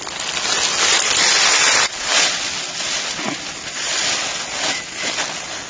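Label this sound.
plastic bag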